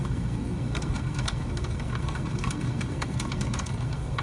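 Scattered light clicks and ticks of the fasteners being threaded in and snugged on a mass airflow sensor in an engine bay, over a low steady background rumble.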